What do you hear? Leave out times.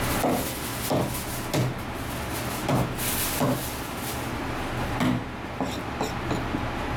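Kitchen knife chopping through a flathead fish's backbone onto a plastic cutting board: about seven sharp knocks at uneven intervals.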